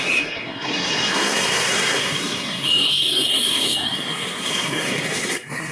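Busy street traffic: motorcycles and cars running past close by, among them a police van. A high-pitched vehicle horn sounds for about a second just past the middle.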